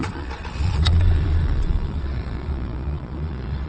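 Ford Fiesta engine started with the key: it catches about a second in, runs louder for a moment, then settles to a steady idle.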